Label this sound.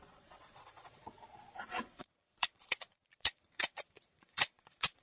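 handling noise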